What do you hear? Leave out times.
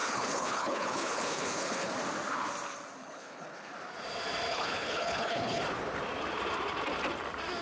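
Sodi Kart STX electric race karts running, their electric motors whining, with rising whines as they accelerate over tyre and track noise.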